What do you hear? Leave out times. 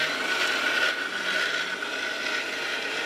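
Ricco 1000-watt mixer grinder running at full speed, grinding ginger and chilli with a little water into paste in its small stainless steel jar, with a steady high whine.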